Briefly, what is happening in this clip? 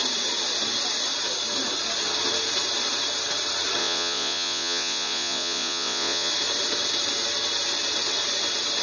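Large vertical band saw running steadily, its blade cutting lengthwise through an old log, a continuous high-pitched hiss.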